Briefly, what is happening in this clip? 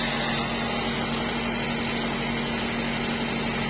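Carrier vehicle's engine running steadily, driving the hydraulics of a TFC 3500 Versus forestry crane as it loads logs.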